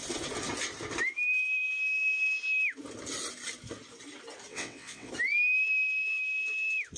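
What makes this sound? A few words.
whistle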